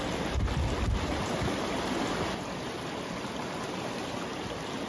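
Water of a small river rushing steadily over a shallow riffle, with two loud low thumps about half a second and a second in. The rushing turns a little softer about halfway through.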